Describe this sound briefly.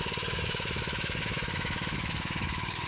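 Mini bike's small engine running and revving as it is ridden, its pitch rising and falling with the throttle.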